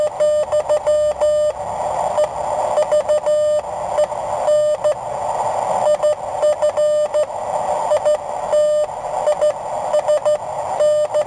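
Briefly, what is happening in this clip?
Morse code sent by hand on a WB9LPU GoBug semiautomatic (bug) key, heard as a sidetone beeping at about 600 Hz in rapid, uneven runs of dots and dashes.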